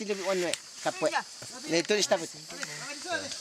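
Men talking in the Korubo language in short phrases with pauses. Under the voices runs the steady high hiss of rainforest insects.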